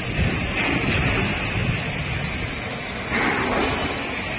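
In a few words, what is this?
CNC router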